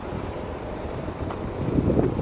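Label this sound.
wind noise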